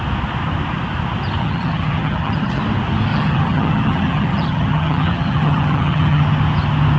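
Disturbed honeybee swarm buzzing in a steady hum around a freshly cut branch covered in bees, with a few faint high chirps over it.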